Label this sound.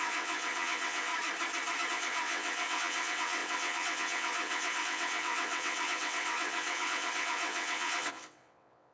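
diesel engine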